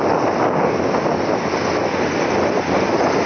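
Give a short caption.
Four-turboprop Airbus A400M taxiing, its engines and propellers making a loud, steady rushing drone.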